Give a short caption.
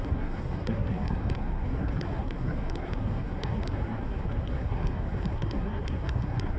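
Wind buffeting the microphone of a camera mounted on a moving road bike, over the rolling noise of the tyres on asphalt, with many small clicks and rattles scattered throughout.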